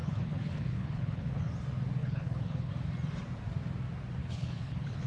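A steady low droning hum, like an engine or machine running, with faint short high-pitched peeps now and then.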